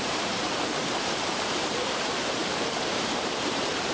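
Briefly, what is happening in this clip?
Steady rush of water from a river falls: a loud, even hiss with no breaks.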